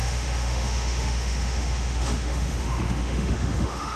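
Street traffic at a busy city intersection: a steady low rumble of passing cars and a van. Near the end a siren starts to rise in pitch.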